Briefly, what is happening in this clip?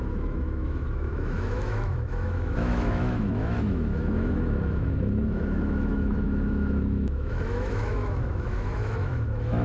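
Can-Am Renegade XMR 1000R's V-twin engine through an SLG Sniper Series slip-on exhaust, running under load on a trail ride, revving up and dropping back again and again with the throttle. It is loud throughout, with short noisy surges on some of the harder pulls.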